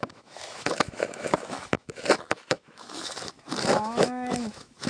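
Handling noise from fingers on the camera: rubbing, scraping and sharp clicks right at the microphone. A brief pitched tone sounds about four seconds in.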